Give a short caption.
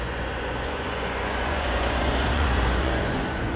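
Race convoy of team cars and motorcycles driving slowly past one after another, engines running, the sound swelling and easing as each vehicle goes by.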